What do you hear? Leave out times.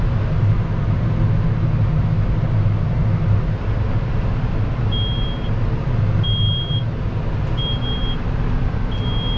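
Steady drone of a John Deere 6155R's six-cylinder diesel, heard from inside the cab while it pulls a plough.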